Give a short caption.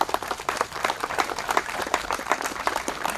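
Audience applauding.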